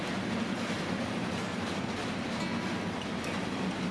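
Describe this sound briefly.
Freight train of empty double-deck car-carrier wagons rolling past close by: a steady rumble and rattle of wheels on the rails, with a few brief high squeals from the wheels.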